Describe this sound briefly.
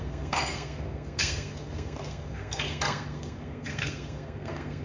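Table clatter of a crab meal: about six sharp clicks and cracks of crab shells and dishes as the crabs are broken apart and eaten.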